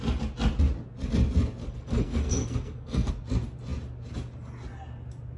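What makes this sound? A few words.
drywall saw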